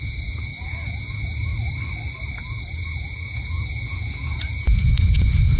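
A frog calling repeatedly, about three short rising croaks a second, over steady high-pitched night insects chirring. A low rumble comes in abruptly near the end.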